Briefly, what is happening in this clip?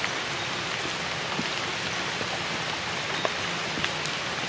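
Steady rain falling, with scattered drop clicks.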